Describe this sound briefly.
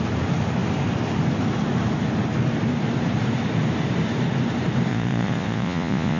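Wagons of a long mixed freight train rolling past at speed.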